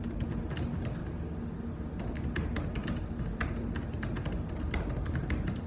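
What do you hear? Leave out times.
Computer keyboard typing: a faint, continuous run of irregular key clicks, over a low steady hum.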